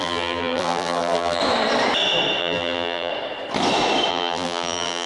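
Badminton doubles rally: several sharp racket strikes on the shuttlecock and repeated short high squeaks of shoes on the court floor, echoing in a large sports hall.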